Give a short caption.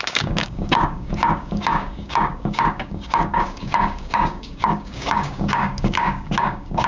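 Kitchen knife chopping onion, mushrooms and sausage on a wooden cutting board.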